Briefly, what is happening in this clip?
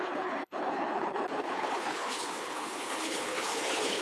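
A pack of late model stock car V8 engines at racing speed around a short oval track. The pitch rises and falls as cars pass and lift through the turns.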